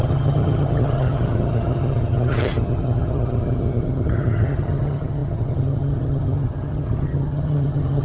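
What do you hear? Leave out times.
Kawasaki Ninja 1000SX's inline-four engine running at town speed, heard from the rider's helmet camera over road and air noise. Its note slowly falls as the bike slows.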